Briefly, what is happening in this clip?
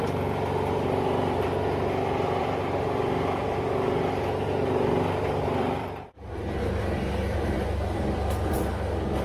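Steady machine noise, like a small motor running, with a constant hum of several fixed tones.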